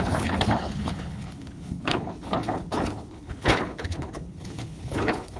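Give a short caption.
A large cardboard box being opened and its contents handled: irregular scraping, rustling and knocks.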